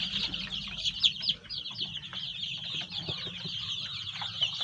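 A large flock of young chicks peeping all at once: a dense, continuous stream of short, high, falling peeps overlapping one another.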